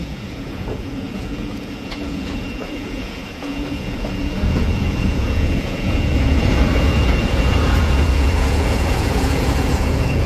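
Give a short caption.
Heritage diesel locomotive's engine running close by, a steady low rumble and hum.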